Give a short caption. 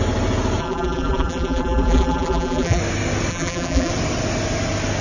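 Steady machinery hum of a car wash bay, like engines or washing equipment running.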